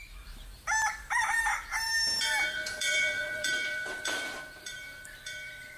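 A rooster crows once, a cock-a-doodle-doo in three gliding parts with the last held longest. It is followed by steady ringing tones with light ticks that fade slowly.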